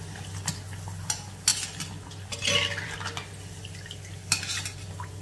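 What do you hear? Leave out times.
Wire spider skimmer scraping and clinking against a cast-iron kadai in a series of separate knocks as fried bajjis are scooped out of the hot oil, with a faint sizzle of frying oil underneath.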